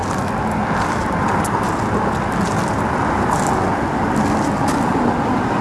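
Steady road-traffic noise from freeway traffic, an even rushing hum with no single vehicle standing out.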